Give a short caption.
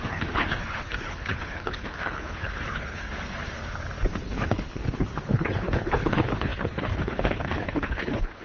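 Horses galloping, a dense rapid drumming of hoofbeats mixed with crashing brush, over an old optical soundtrack's hiss.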